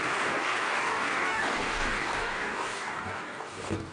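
Audience applauding, thinning out toward the end, with a single sharp knock just before it stops.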